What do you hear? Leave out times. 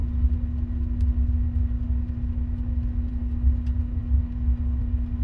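Gas stove burner running under a frying pan: a steady low rumble with a constant hum over it and a few faint ticks.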